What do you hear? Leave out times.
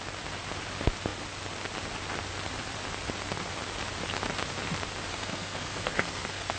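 Steady hiss and crackle of an old film soundtrack over a low hum.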